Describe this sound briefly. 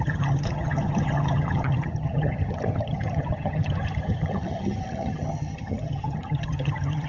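Underwater sound through a camera's housing.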